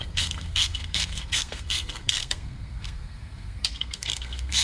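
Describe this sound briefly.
Ball-handled palm ratchet clicking in quick runs as its socket runs down rocker box bolts by hand.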